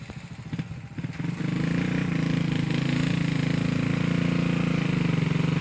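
Motorcycle engine of a motorized tricycle (motorcycle with sidecar) running, getting louder about one and a half seconds in as it comes up close, then running steadily.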